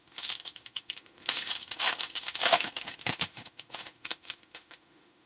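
Foil trading-card pack wrapper being torn open and crinkled by hand, with the stack of cards pulled out of it: a dense run of irregular crackles and rustles.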